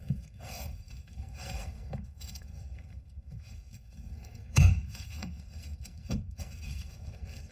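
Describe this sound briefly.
Scattered sharp metal knocks and clinks as the brake ring of a Laycock D-type overdrive is pried off and its parts are handled in the housing.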